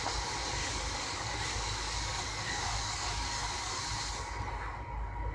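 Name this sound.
hiss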